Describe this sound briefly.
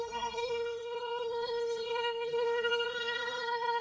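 American Signal T-128 rotating electromechanical storm siren sounding its steady alert signal, one unchanging pitch held throughout. Its loudness swells and fades slightly as the horn turns.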